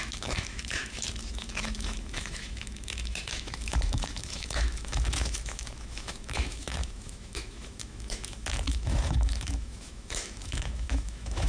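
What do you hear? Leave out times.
Brittle, dry recycled soap crushed and broken apart by hand: an irregular run of crisp snaps and cracks over a steady crumbling crunch.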